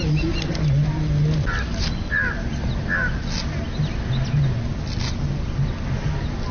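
A bird calls three times in short chirps about midway through, over a faint low murmur that comes and goes, with soft clicks of a knife cutting fenugreek leaves.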